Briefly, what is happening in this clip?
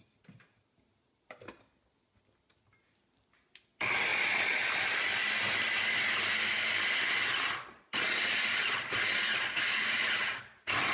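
Scattered knife knocks on a cutting board as onions are cut, and onion pieces dropped into a plastic chopper bowl.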